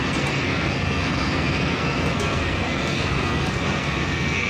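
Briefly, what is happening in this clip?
Passenger train running steadily, heard from inside the carriage: a continuous rumble of the wheels on the rails, with a few sharp clicks.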